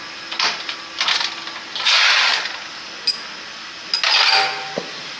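Handling noise from a D15 diesel engine's cast-iron cylinder head being lifted and set back in an aluminium basin of diesel oil: about four short scraping swishes, the loudest about two seconds in, and a few sharp metallic clinks, the last just before the end.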